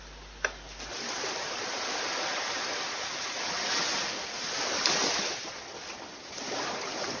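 Small waves lapping and washing onto the shore: a soft, faint hiss that swells and fades several times, beginning about a second in after a single short click.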